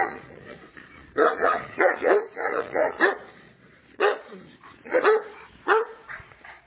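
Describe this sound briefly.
Central Asian Shepherd dog barking in single loud barks.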